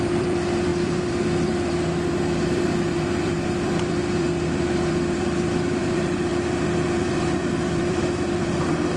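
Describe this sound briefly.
Heavy diesel road-construction machinery running steadily, with a strong steady hum.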